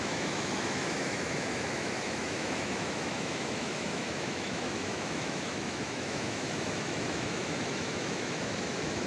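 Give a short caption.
Fast mountain river rushing over boulder rapids, a steady, even wash of water noise.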